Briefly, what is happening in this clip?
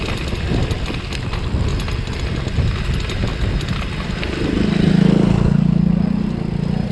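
Bicycle rolling down a steep, rough descent: a jittery rattle and rumble of tyres and frame.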